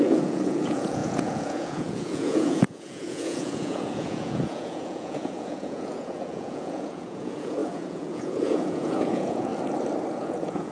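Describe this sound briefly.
Skateboard wheels rolling over wet asphalt, a steady rumble that swells and eases with the pace, broken by a few sharp clacks.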